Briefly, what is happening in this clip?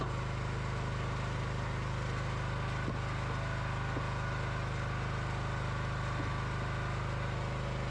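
Small engine of a hydraulic log splitter running steadily, with occasional cracks and knocks of wood as logs are split on the multi-way wedge and the split pieces are handled.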